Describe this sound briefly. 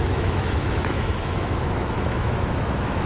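Steady low rumble and hiss of outdoor background noise on a hand-held camera's microphone while walking.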